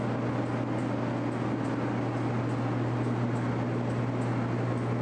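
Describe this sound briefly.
Large electric machinery running steadily: a loud, even noise over a low electric hum.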